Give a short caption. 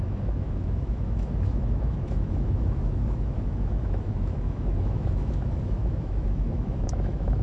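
Vehicle driving on a gravel road: a steady low rumble of tyres and engine, with a few faint ticks here and there.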